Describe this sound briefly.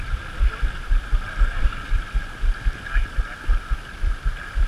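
Steady rush of flowing creek water, with frequent low irregular thumps and buffeting on the microphone.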